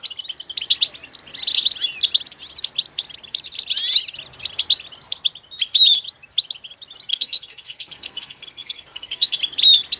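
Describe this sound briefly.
Several European goldfinches twittering and calling together: a dense stream of quick, high chirps and trills, with short lulls now and then.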